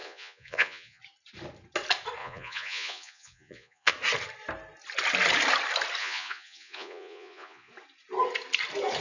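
Hands splashing and sloshing cut yam pieces in a plastic bucket of water, with irregular knocks and splashes. Near the end a tap is turned on and water starts running into the metal sink.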